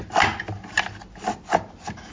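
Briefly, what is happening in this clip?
A Polaris XCR snowmobile recoil starter being handled by hand: irregular clicks and short scraping rubs as the recoil pulley is worked in its aluminium housing on a wooden workbench.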